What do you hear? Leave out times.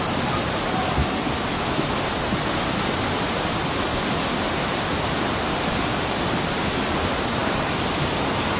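Steady rushing of a waterfall and stream, an even unbroken hiss.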